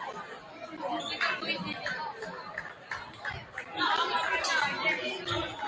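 Indistinct chatter of many voices in a school gymnasium, growing louder about three and a half seconds in, with a few short knocks.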